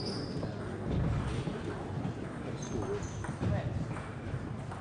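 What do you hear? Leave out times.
Table tennis rally in a large hall: the ball clicking off bats and table, and shoes squeaking on the wooden floor, over spectators' chatter.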